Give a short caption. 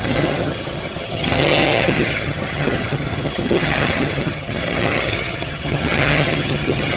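Seidel 250-7 B radial engine of a large RC biplane running on the ground.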